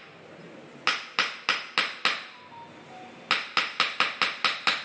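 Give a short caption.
Wooden mallet striking a wooden stick held against a patient's back in traditional bone-setting percussion.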